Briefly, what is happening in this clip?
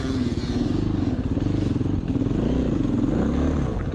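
ATV engine running hard on a dirt track, heard from a camera mounted on the quad, its pitch rising and falling as the rider revs and eases off.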